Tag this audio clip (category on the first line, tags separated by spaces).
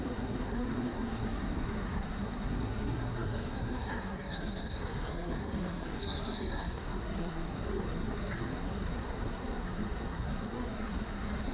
Soundscapes > Nature
raspberry-pi Dendrophone natural-soundscape sound-installation